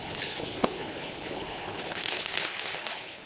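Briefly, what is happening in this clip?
Fireworks crackling.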